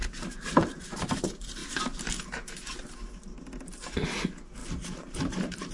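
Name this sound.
radiator hose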